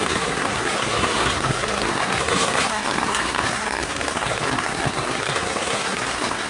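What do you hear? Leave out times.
Steady monsoon rain falling on grass: a constant even hiss, with now and then the sharper tick of a single drop.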